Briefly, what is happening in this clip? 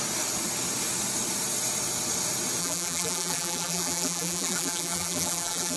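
Well-drilling rig's engine running steadily under load while the drill rod turns down into the ground, with a constant hiss over a low hum.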